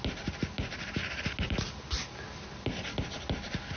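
A stylus tip tapping and sliding on a tablet's glass screen during handwriting: a faint run of light, irregular clicks with a short scratch of the nib in the middle.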